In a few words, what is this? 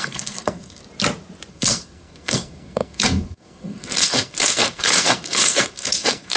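slime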